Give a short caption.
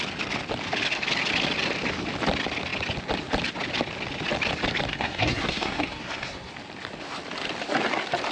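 Mountain bike rolling down a rough, muddy trail: a continuous crackle and rattle of tyres over mud and stones and of the bike shaking, heard from a camera on the rider.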